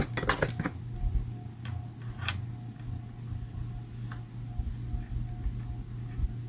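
Small clicks and taps of metal tweezers and fingertips setting small die-cut paper letters onto a card, a quick cluster in the first second and a sharper click near the end, over a steady low hum.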